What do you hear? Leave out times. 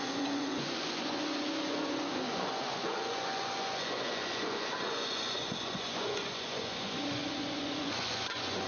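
Factory machinery running.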